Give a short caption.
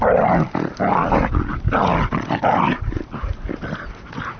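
Two dogs play-fighting.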